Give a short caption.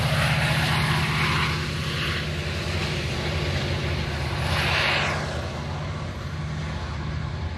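Caltrain MP36PH-3C diesel-electric locomotive running under power as the train pulls away from the platform, a steady low engine drone that slowly gets quieter.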